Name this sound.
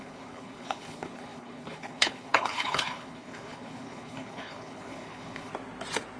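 toy handling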